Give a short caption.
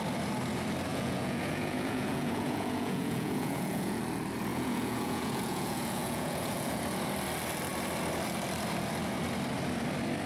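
Several quarter midget race cars with Briggs & Stratton Animal single-cylinder engines running flat out around a dirt oval: a steady, overlapping buzz of small engines whose pitch rises and falls as the cars pass.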